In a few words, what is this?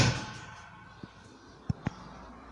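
door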